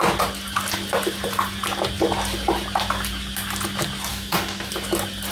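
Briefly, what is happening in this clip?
A bare hand mixing a runny batter of eggs, oil and sugar in a glazed earthenware dish.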